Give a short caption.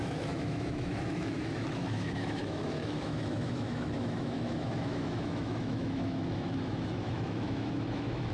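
Field of Sportsman modified race cars running at speed around a dirt oval: a steady drone of several engines at once, their pitches shifting slightly as the cars lap.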